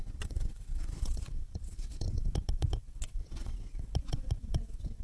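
Irregular small clicks and light scraping of a paintbrush working watercolour paint in a porcelain palette, as the palette is shifted into place.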